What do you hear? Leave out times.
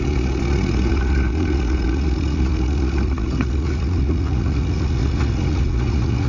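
Briggs & Stratton LO206 four-stroke single-cylinder kart engine running at race pace, its note rising and falling with the throttle through the corners.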